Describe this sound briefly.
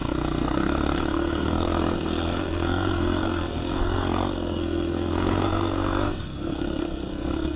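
Honda Tornado 293cc single-cylinder four-stroke dirt bike engine running under changing throttle on a rough trail.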